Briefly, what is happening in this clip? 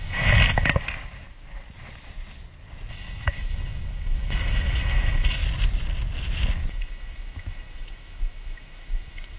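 Wind rumbling on the microphone, with handling noise from a rod and reel.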